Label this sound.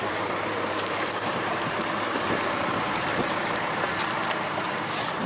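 tractor engine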